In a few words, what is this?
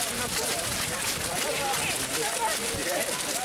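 starting horn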